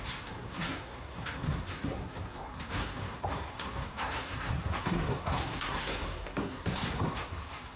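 Dogo Argentino puppies' claws clicking and scuffling on a vinyl plank floor as they scamper and play-fight, in quick irregular taps.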